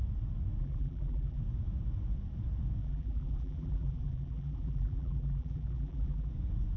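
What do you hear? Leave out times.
Steady low rumble of an ES2G Lastochka (Siemens Desiro RUS) electric multiple unit in motion, heard from inside the passenger cabin, with a faint steady hum over it.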